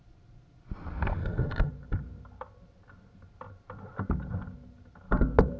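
Knocks and rattles of a handlebar-mounted action camera as the mountain bike is shifted about, in three short bouts, over a faint steady high whine.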